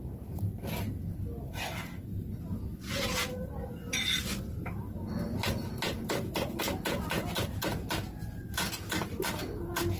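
A large kitchen knife chopping meat on a plate, a quick even run of sharp taps about three a second starting about five and a half seconds in, with a few scattered taps before.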